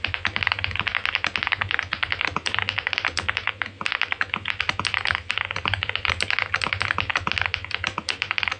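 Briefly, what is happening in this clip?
Fast typing on a Chilkey ND75, a 75% aluminium mechanical keyboard: a dense, continuous stream of key clacks.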